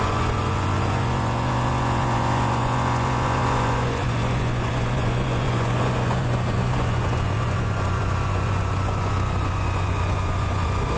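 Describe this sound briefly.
Honda RC51 sport bike's V-twin engine running at road speed, with wind rushing past.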